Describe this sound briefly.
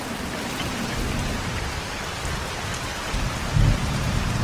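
Rolling thunder.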